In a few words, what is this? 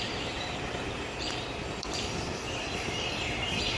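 outdoor ambience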